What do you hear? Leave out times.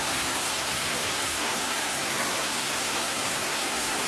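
Steady rushing noise of water.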